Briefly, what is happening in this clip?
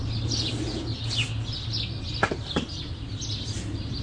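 Farmyard birds.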